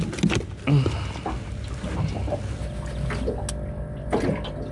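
Knocks and handling clatter inside a small aluminium fishing boat, the sharpest about half a second in, over a steady low hum of the boat.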